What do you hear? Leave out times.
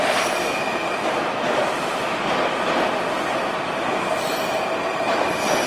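Washington Metro 3000-series railcars pulling out of the station.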